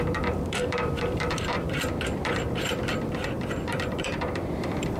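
Irregular sharp clicks and crackles, several a second, from a small hand cutter snipping and pulling at the vulcanizing and UV-resistant tape wrapped over a coax connector; one click about four seconds in stands out as the loudest.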